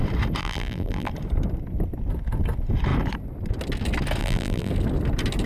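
Wind buffeting a kart-mounted camera microphone as a steady low rumble, with scattered knocks and scuffs as the driver climbs out of the stopped electric go-kart.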